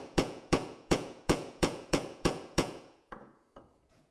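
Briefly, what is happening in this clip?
Small steel hammer tapping steel roll pins into drilled holes in a wooden cam-clamp shoe. A single tap.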